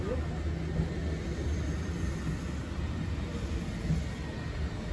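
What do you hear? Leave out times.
Peak Tram funicular car running on its track, a steady low rumble heard from inside the car, with people talking now and then over it.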